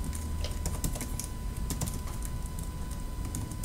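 Typing on the built-in scissor-switch keyboard of an M1 MacBook Pro laptop: faint, quick key clicks at an irregular pace as a name is entered.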